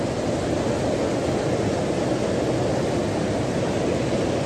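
Fast-flowing floodwater rushing and churning across a road: a steady, deep rush of water with no let-up.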